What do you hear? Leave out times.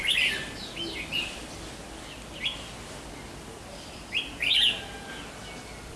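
Red-whiskered bulbuls calling: repeated bursts of short, bright chirps and quick warbled phrases.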